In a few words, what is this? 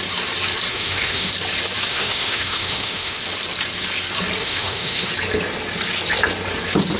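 water tap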